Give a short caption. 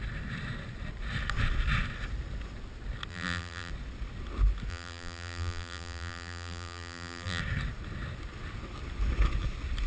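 A snowboard sliding and carving over snow, the base and edges hissing and scraping, heard through a helmet or chest camera with a low rumble.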